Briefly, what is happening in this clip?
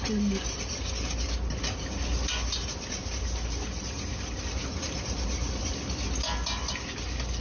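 A metal utensil stirring in stainless steel pots on the stove, scraping and clinking against the pot walls.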